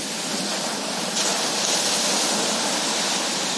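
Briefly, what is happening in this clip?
Small waves breaking and washing up a sandy beach, the surf swelling louder and easing off several times.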